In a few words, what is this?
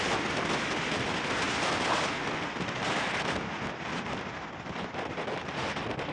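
wind noise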